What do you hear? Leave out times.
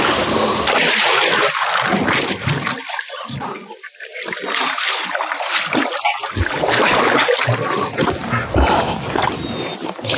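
Water splashing and trickling as it is poured from a bucket into the priming port of a portable engine-driven water pump, priming the pump before it is started, with scattered knocks from handling the pump and its hose fittings. The pump engine is not running.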